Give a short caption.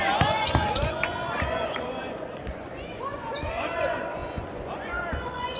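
A basketball dribbled on a hardwood court in a large arena, short bounces under voices.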